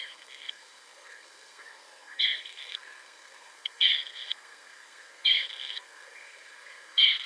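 A male rain quail calling: five short, high calls about one and a half seconds apart, the last the loudest.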